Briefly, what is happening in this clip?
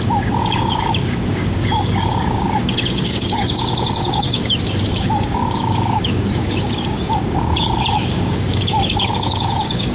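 Wild birds calling at a river's edge.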